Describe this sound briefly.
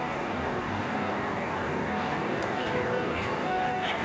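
Steady city ambience: a dense hum of distant voices and traffic.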